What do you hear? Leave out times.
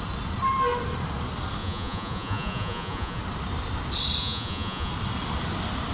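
Steady roadside traffic rumble from a busy street.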